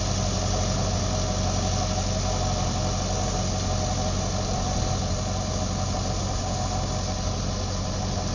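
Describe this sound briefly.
Mahindra Novo 655 DI 4WD tractor's four-cylinder diesel engine running steadily at about 1500 rpm in first gear, driving a rotavator through wet paddy mud. The sound fades a little as the tractor pulls away.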